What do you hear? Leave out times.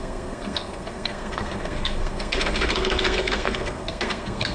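Typing on a computer keyboard.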